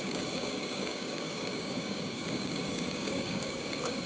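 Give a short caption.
Bicycle rolling over stone paving tiles, with a steady rumbling rattle from the tyres and frame and a few sharper knocks as it crosses the joints.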